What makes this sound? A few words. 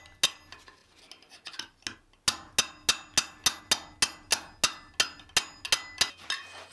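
hammer on anvil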